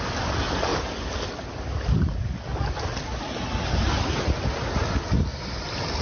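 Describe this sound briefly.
Small sea waves washing and breaking in shallow surf, with wind buffeting the microphone as a low rumble.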